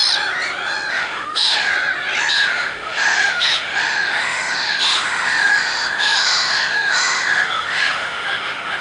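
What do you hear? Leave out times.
Wild wetland birds calling: a dense, continuous mix of many short overlapping calls and chatter.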